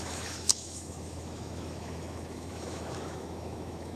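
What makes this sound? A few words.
river ambience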